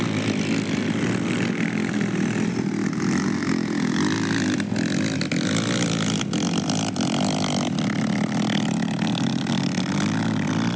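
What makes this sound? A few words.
motorcycle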